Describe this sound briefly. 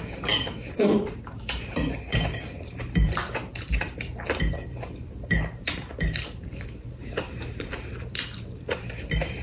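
A fork clinking and scraping against a plate of fried fish and coleslaw in irregular, scattered taps, with close-up chewing between them.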